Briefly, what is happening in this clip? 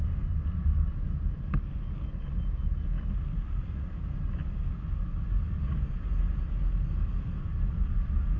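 Wind buffeting the camera's microphone in paraglider flight: a steady low rumble, with a few faint ticks now and then.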